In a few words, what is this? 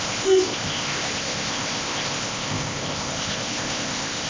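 outdoor ambience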